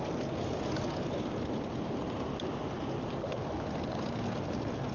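Steady low rumbling road and wind noise from riding a bicycle through city streets, with one sharp click about two and a half seconds in.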